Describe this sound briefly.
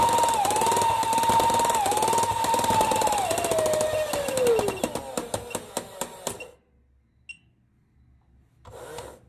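The small DC motor and plastic gearing of a toy kicking-footballer coin bank, overvolted from a bench power supply at over 22 volts.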